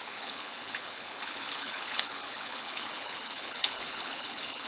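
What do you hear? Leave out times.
Potato patties (aloo tikki) shallow-frying in oil in a non-stick frying pan: a steady, faint sizzle with scattered small pops and crackles.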